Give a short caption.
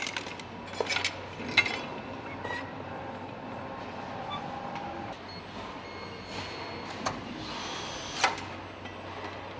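Metal tools and parts clanking and clicking against an engine and gearbox on an assembly fixture.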